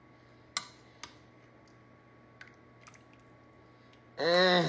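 A metal spoon clinks sharply twice against a glass baking dish while butter sauce is spooned over fish fillets, followed by a few lighter taps. Near the end comes a person's drawn-out vocal sound, rising and then falling in pitch, which is the loudest thing heard.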